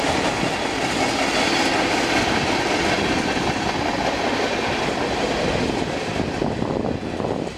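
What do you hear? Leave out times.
Freight cars of a long mixed freight train, mostly tank cars, rolling past at speed: a steady rumble of steel wheels on rail with the clickety-clack of wheels over rail joints.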